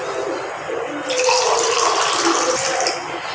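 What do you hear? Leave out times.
Orange juice poured from a steel vessel into glass mugs.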